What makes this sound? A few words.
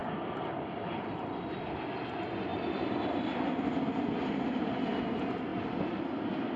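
jet airliner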